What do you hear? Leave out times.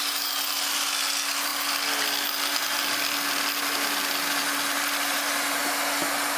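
Angle grinder with an abrasive disc sanding HDPE geomembrane liner, its motor whine wavering as it is pressed into the sheet, roughening the surface ready for extrusion welding.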